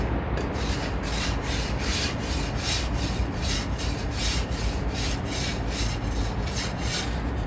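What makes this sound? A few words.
ice scraper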